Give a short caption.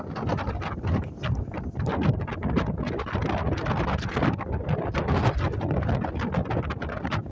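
Wind buffeting the microphone in irregular gusts on the open deck of a catamaran ferry under way, over a steady low rumble from the ferry's running.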